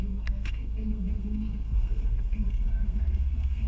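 Steady low rumble inside a car cabin, with two sharp clicks about half a second in.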